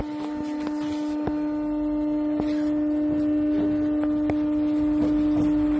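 MF77 Paris Métro train pulling away and gathering speed: a steady, constant-pitch whine from its traction equipment over rising wheel-and-rail noise, with a few sharp clicks.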